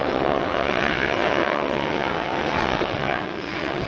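Sukhoi Su-27's twin AL-31F turbofan engines in flight: a loud, steady jet roar that dips slightly near the end.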